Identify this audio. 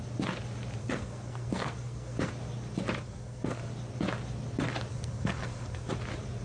Better Boots Dirt Path:Driveway
8 minutes of Hard Sole Boots walking on Hard Packed dirt. Walking and Running at different speeds, Side to side and To and From The Mic. Some minor background noises
Boot-footsteps, Boots-Running, Boots-walking, Dirt-Road, Foley, Footsteps, Steps, Walk, Walking